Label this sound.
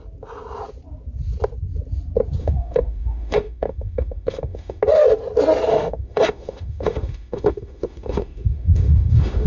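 knife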